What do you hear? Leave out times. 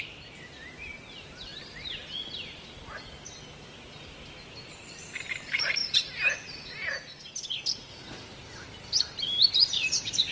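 Small songbirds singing: repeated bursts of quick, varied chirping and warbling phrases, some overlapping.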